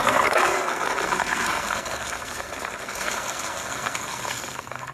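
Hundreds of hollow cardboard firecracker tubes poured from one plastic tub into another, a dense rattling clatter of tubes tumbling against each other and the tub. Loudest about half a second in, then easing off.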